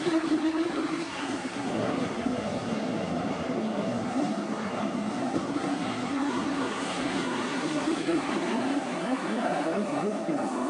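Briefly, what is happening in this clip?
Compact speedcar engines racing as a pack on a dirt oval. Several engine notes overlap, each rising and falling as the cars accelerate down the straights and back off into the turns.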